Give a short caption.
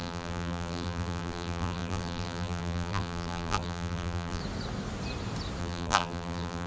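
Scattered hard plastic clicks and knocks from the housing of a Nissan Sunny's IPDM fuse-and-relay box being handled and snapped back together.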